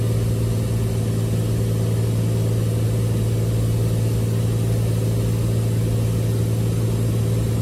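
Cessna 206H Stationair's Lycoming IO-540 flat-six engine and propeller droning steadily in flight, heard from inside the cockpit. The pitch holds constant throughout, with no change in power.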